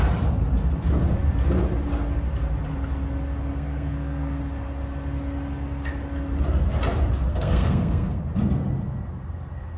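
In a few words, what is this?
garbage truck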